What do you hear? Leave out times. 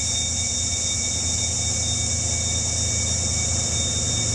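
D19E diesel-electric locomotive hauling a freight train, loud and close. After a cut, the steady engine drone of another D19E locomotive approaching with its train.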